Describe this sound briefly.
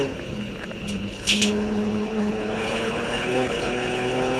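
Cabin sound of a BMW E46 M3 race car at speed.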